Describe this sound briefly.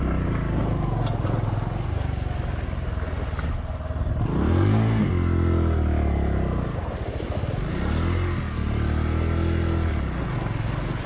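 Bajaj Boxer 150X motorcycle's single-cylinder four-stroke engine running through a shallow stony river, its revs rising and falling several times, with water rushing around the bike.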